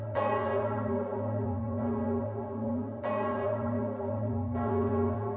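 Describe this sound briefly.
Large bronze church bell tuned to g°.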